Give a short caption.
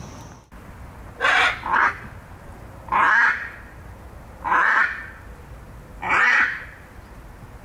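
Macaw squawking.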